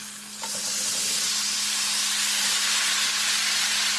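Wet sliced squash, zucchini and onions tipped into a skillet of hot bacon grease and butter, setting off a loud sizzle. The sizzle starts suddenly, swells over the first second and then holds steady.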